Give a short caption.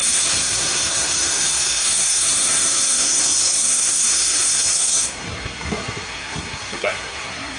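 Electric tattoo machine buzzing steadily as the needle works on skin.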